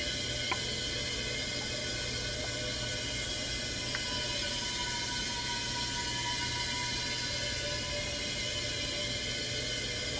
Crescent Heights, Calgary, AB, Canada - Atco Gas thing in front of a parkade with strangely large security cameras
Hissing Atco Gas thing that turned on as I wandered out of the parkade. The parkade had two humongous black security cameras that intimidated me. The balcony on top had its lights on and there was a large indoor plant inside, and you could only see in when you stood a certain way because of the angled blinds.
Zoom H4n Recorder